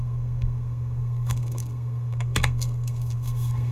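A steady low electrical hum with a few light clicks and taps, most of them together about two and a half seconds in, from handwriting an entry on the computer.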